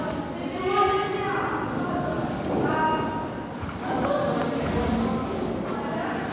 Bâtiment, collège de Saint-Estève, Pyrénées-Orientales, France - Résonance d'escalier
Preneur de son : Nabil